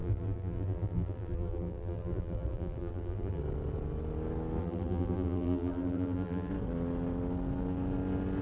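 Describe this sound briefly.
Ducati 916 Superbike's V-twin engine at racing speed, heard on board.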